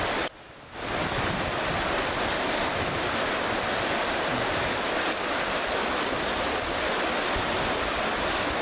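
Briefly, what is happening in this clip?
Rushing whitewater of a fast river rapid: a steady, even rush of water noise.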